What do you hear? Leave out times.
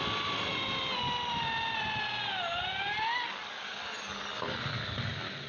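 Handheld electric drill boring into a wooden float handle.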